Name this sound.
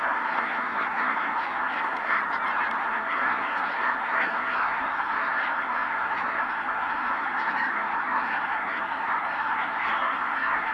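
geese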